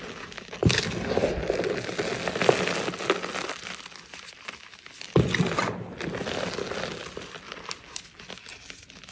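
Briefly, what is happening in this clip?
Hands squeezing and crushing a heap of loose, powdery gym chalk: soft crunching and crackling that comes in several bouts, each starting with a sharper crunch as the hands press into the powder.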